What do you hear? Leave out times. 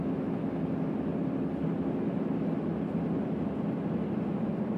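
Steady low mechanical drone, like machinery or an engine running.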